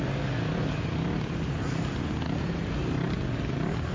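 Off-road dirt bike engine running hard, its pitch rising and falling with the throttle.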